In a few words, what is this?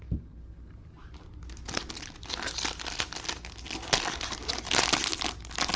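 card pack wrapper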